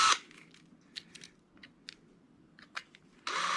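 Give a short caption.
Cordless drill spinning a twist bit into the rivet of a die-cast toy car to drill its head off.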